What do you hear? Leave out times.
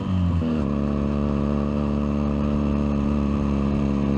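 Junak M11 Cafe motorcycle engine running under way, heard from on the bike. Its pitch sinks and climbs again several times.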